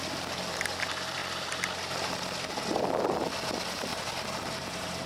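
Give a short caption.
Suzuki 80 HP four-stroke outboard idling with a steady low hum, under wind and water noise.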